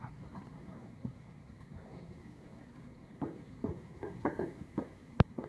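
Border Terrier eating beef liver off a ceramic plate: wet chewing and licking, sparse at first, then a quick run of clicks and smacks in the second half. One sharp click, the loudest sound, comes near the end.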